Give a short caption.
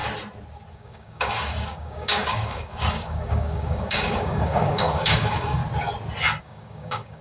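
Pots, pans and lids clattering on a gas stove top: a string of irregular sharp metal clanks and scrapes as cookware is moved and handled.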